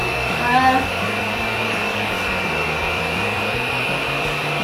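Air blower of the Flying Sushi Kitchen toy running steadily, a whirring air noise with a steady high whine, keeping the foam sushi balls floating in midair.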